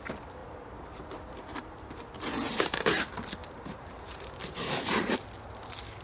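Cardboard parts box being torn open: two rough tearing bursts, about two and a half and five seconds in, with a few light knocks near the start.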